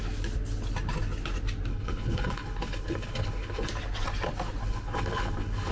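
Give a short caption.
Light, scattered taps, scrapes and clicks of a cardboard post box craft kit being handled and folded together.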